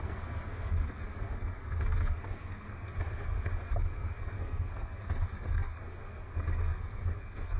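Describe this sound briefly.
Wind buffeting the microphone of a helmet-mounted camera on a fast mountain-bike descent, with the bike rattling over a rough dirt trail. The rumble rises and falls unevenly, and there are a few sharp knocks from bumps.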